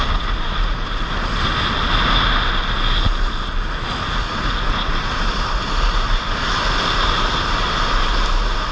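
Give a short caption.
Wind buffeting an action camera's microphone over water splashing around a stand-up paddleboard.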